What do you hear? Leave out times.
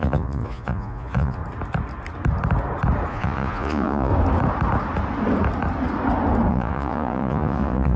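Small metal clicks, taps and scrapes from a folding hex-key tool working the grub screw of an FCS G5 surfboard fin.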